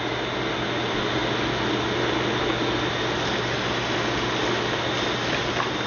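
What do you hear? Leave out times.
Ridgid shop vac running steadily, pulling air through a Delmar cyclone dust separator on a bucket.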